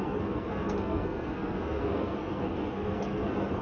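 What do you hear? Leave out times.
Steady road and tyre noise of a car cruising at motorway speed, with a low, even hum from the engine and drivetrain. A few faint ticks come through.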